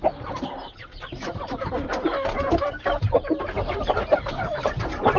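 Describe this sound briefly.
A flock of hens and roosters clucking and calling continuously, many voices overlapping.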